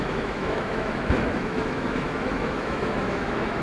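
Steady background din of a large indoor exhibition hall, with a single short knock just over a second in.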